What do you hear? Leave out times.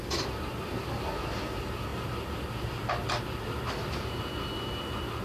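Steady low room rumble in a hospital room.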